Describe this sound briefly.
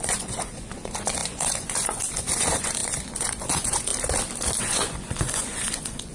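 Clear plastic wrapping and tape being pulled and torn off a cardboard shipping box, crinkling and crackling in irregular bursts.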